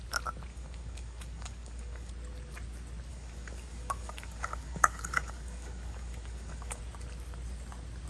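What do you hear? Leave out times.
Cats eating sardines from a can: wet chewing and licking clicks.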